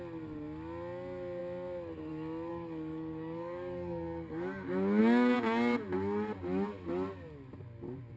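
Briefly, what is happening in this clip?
2009 Arctic Cat M1000 snowmobile's two-stroke twin running at steady throttle.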